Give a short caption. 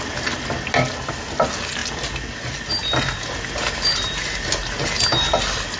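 A wooden spoon stirs a chicken and pea curry in an aluminium pot. The food sizzles, and the spoon knocks against the pot's sides again and again.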